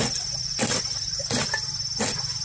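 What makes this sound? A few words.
hoe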